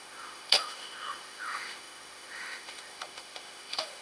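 Plastic clicks from the buttons and switches of an Avionic RCB7X radio-control transmitter being worked. One sharp click comes about three-quarters of a second in, and a few lighter clicks follow near the end, with faint rising chirps behind them.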